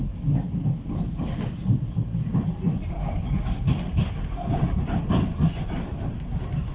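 A Docklands Light Railway B07 Stock light-rail train running along the track, heard from inside the carriage: a steady low rumble of wheels on rail with occasional sharp clicks, several of them about halfway through.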